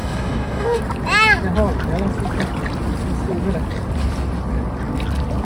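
Wind rumbling on the microphone at the lake's edge, with a few short, pitched calls over it. The loudest call, rich and arching in pitch, comes a little under one and a half seconds in.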